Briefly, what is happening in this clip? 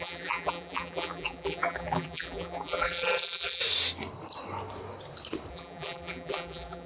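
A person chewing and biting braised pork and kimchi close to the microphone, with many wet smacks and clicks.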